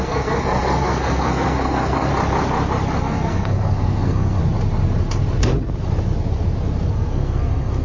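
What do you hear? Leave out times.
Heavy diesel engine running steadily and getting gradually louder.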